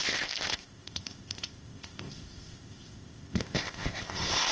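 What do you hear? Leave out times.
Thin plastic film being torn and peeled off an L.O.L. Surprise toy ball, crinkling and tearing in close-up bursts.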